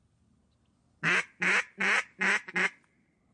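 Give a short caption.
A duck call blown in quacks to ducks in the air.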